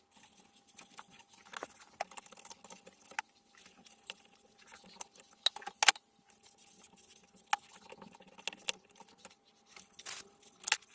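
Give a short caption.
Scattered sharp clicks and knocks of a small dovetailed wooden wall box being handled: its door on steel hinges knocking and metal tools clinking as they go in and out, over a faint steady hum.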